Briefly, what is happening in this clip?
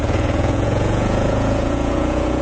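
Kawasaki KLR 650's single-cylinder four-stroke engine running under way on a dirt road.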